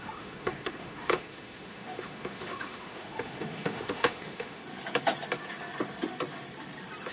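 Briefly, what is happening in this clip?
French toast frying in a nonstick pan: a faint steady sizzle with irregular sharp clicks and taps as the slices are turned over in the pan.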